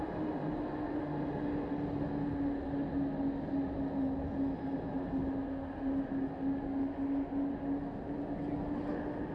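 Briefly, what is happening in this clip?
Electric bike riding at a steady speed.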